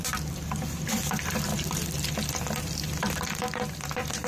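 Mutton curry frying in oil in a metal pot, sizzling with irregular sharp pops and crackles over a steady low hum.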